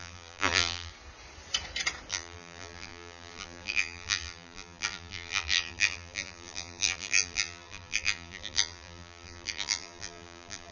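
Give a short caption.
Hand ratchet clicking in short runs, with metal tools clinking against the aluminum bracket, as bolts are snugged lightly into the aluminum cylinder head.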